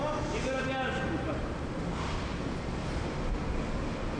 Renovation work in Gdansk's old city centre: Sliding down rubble through a huge plastic tube from the 5th floor.
Gdańsk, Poland, 28 September